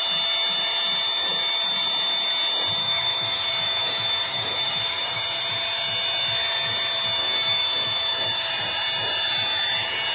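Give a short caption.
Handheld electric spray gun running steadily, its motor giving a steady whine over the hiss of paint spraying, as it lays a first coat of colour onto a car door panel.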